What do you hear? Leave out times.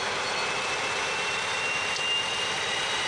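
Pair of DB class 218 diesel-hydraulic locomotives running with a steady engine roar and a high whistling whine.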